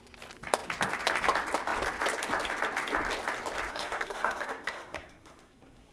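Audience applauding, starting about a second in and dying away after about four seconds.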